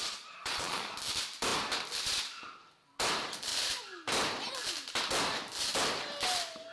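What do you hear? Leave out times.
Fireworks going off overhead.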